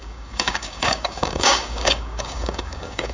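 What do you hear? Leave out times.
Plastic parts of a Dyson cordless vacuum's motorised brush head being handled and pressed together: a series of light plastic clicks and taps.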